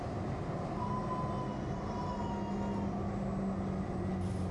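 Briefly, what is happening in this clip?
Electric tram running along its track, heard from inside the passenger car.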